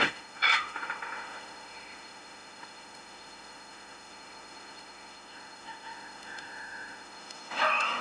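Steel lid set down onto a cast-iron kazan: a loud metallic clank at the start and a second one about half a second in, each ringing briefly. Near the end a bird begins calling.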